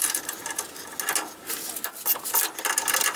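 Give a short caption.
Hand ratchet wrench clicking rapidly in long runs as it is worked on the leaf-spring U-bolt nuts at the front axle of a 1949 GMC truck.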